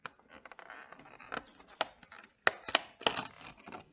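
Fingers scratching at and prying open a perforated cardboard advent calendar door: irregular scraping with a run of sharp clicks and small tearing cracks as the perforations give, the sharpest about two and a half and three seconds in.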